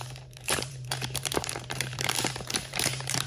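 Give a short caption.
Clear plastic toy packaging crinkling and tearing as it is handled and pulled open.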